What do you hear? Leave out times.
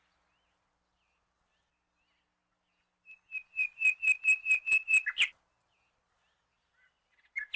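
Bird chirping in quick trilled phrases of several notes each, with silent gaps between.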